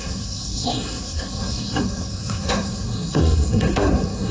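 Steady high buzz of cicadas in the background, with scattered clicks and knocks of a reloading press being worked and a brass cartridge case handled; the loudest are a knock about three and a half seconds in and a sharp click at about four seconds.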